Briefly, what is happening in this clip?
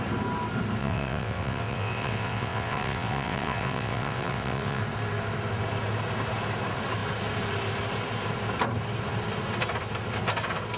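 Caterpillar 963C track loader working under load: its diesel engine runs steadily while wavering whines and squeals from the machine's hydraulics and steel tracks sound over it as it digs into the topsoil and carries the bucket.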